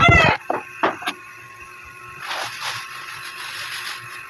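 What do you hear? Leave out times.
Knocks as the phone is set down.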